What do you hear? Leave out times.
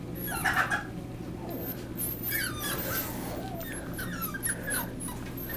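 Young puppies squeaking and whimpering: many short, high-pitched squeaks that fall in pitch, coming in quick irregular succession.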